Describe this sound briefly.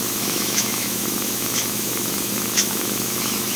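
A kitten purring steadily and contentedly while being petted.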